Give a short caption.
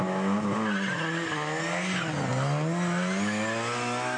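Classic Lada rally car's four-cylinder engine revving hard through a hairpin, its pitch dropping and climbing again several times with gear changes and throttle lifts. The tyres squeal as the car slides.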